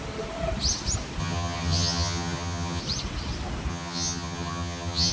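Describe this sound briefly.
Small birds chirping faintly.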